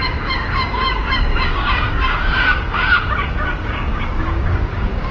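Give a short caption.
Many birds calling at once.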